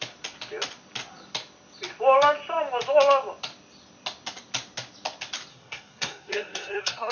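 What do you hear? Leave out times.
Computer keyboard being typed on: quick, irregular key clicks throughout, with short pauses.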